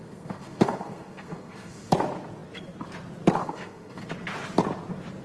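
Tennis ball struck by rackets in a baseline rally on a clay court: four sharp hits about 1.3 seconds apart.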